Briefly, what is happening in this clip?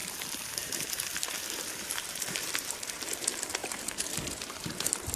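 Boots and trekking poles on loose mountain scree: a steady crunching and trickling of small rocks underfoot, dotted with sharp clicks.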